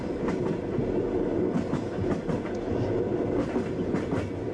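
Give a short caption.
Train wheels clattering over the rails: a steady running rumble with frequent clacks and knocks as a moving train rolls on.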